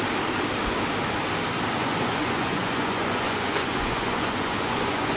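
Tempering seeds frying in a little hot oil in an iron kadai: a steady low sizzle with scattered small crackles and pops.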